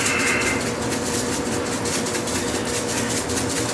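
Pot of soup simmering on a stove: a steady bubbling crackle with a faint steady hum underneath. A brief high squeak sounds right at the start.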